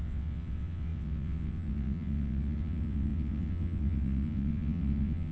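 Heavy diesel engine idling with a steady low drone that grows a little louder toward the end.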